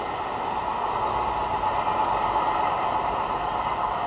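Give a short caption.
Class 56 diesel locomotive sounding its two-tone horn as it approaches.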